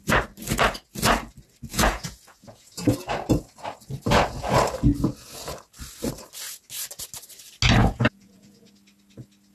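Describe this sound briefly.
Chef's knife slicing red cabbage on a wooden cutting board.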